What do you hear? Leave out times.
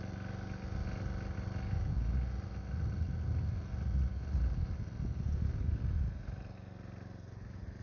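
Walk-behind mower's small gasoline engine running steadily as the mower drives off across the grass.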